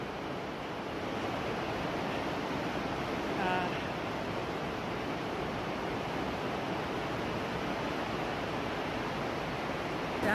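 Heavy rain on a greenhouse roof, a steady rushing noise, with a short voice sound about three and a half seconds in and again near the end.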